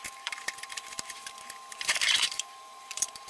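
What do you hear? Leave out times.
Scattered small metal clicks and clinks as a pinless blade holder is handled and fitted into the lower arm of a scroll saw.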